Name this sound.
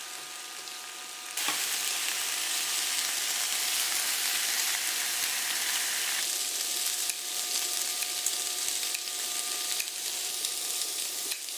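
sizzling meat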